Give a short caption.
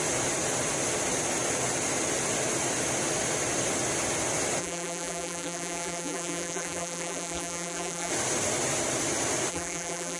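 Steady rushing noise of airflow and engines heard inside the cockpit of an F/A-18 Hornet fighter jet in flight, even and unchanging, with a strong high hiss.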